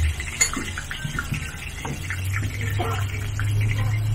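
Scallion pancakes sizzling in oil on a round griddle, a soft steady hiss with a few light clicks, over a low steady hum that grows stronger about two seconds in.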